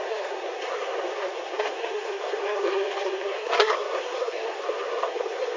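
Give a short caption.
Construction machinery running steadily, with a few sharp knocks.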